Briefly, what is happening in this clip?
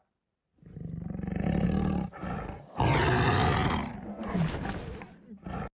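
Tiger roaring and growling.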